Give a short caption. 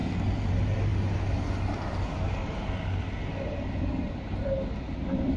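City trams running over street track: a steady rumble of wheels on rails and traction gear.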